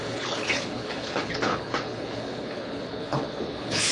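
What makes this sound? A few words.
water tap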